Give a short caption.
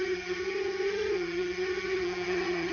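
RMRC Mudskipper 250 FPV quadcopter's brushless motors and propellers whining loudly, heard close up from the onboard camera. The pitch wavers up and down with the throttle.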